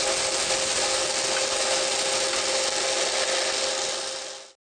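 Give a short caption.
Roti dough hissing as it cooks on a hot iron tawa, with rubbing and scraping as it is pressed down, over a steady hum.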